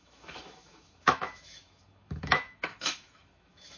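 A jar, a ceramic ramekin and a metal fork set down one after another on a desk: a run of knocks and clinks, the sharpest a little over a second in and a cluster of them about halfway through.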